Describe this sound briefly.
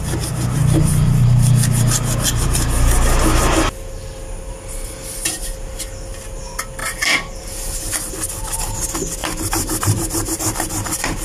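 Cloth rubbed briskly by hand over an embossed brass plaque, buffing off polishing paste, in rapid scrubbing strokes.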